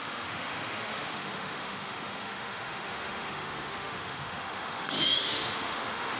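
Steady noise of a car fire crackling, with road traffic passing. About five seconds in comes a short sudden pop, which sounded like another tire or an airbag bursting in the fire.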